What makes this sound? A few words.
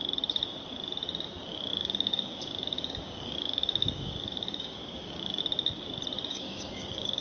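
frog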